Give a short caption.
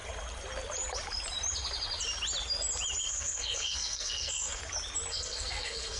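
Wild birds chirping and trilling in bursts, with two longer runs of fast trills, over a steady watery hiss.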